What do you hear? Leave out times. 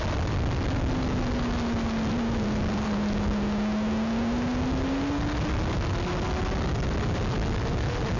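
Onboard sound of a sport motorcycle at speed on a race track: a heavy rush of wind over the camera microphone.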